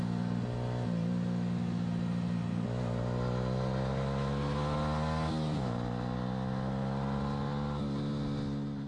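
Sportbike engine heard from the rider's onboard camera, pulling under load with the revs climbing for a few seconds and then dropping sharply at an upshift about five and a half seconds in, with another change in engine note near the end.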